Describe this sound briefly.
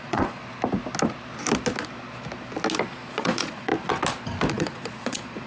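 A toy's clear plastic and cardboard packaging being cut and pulled open by hand: irregular sharp crackles, clicks and small knocks of stiff plastic.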